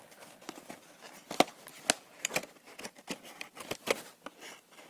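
The mouse's retail packaging being handled and pried at to get the mouse out: irregular crackles and clicks, the loudest about one and a half seconds in.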